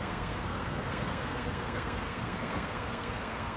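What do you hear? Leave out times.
River water rushing over a shallow rocky riffle, a steady wash of noise, with some wind on the microphone.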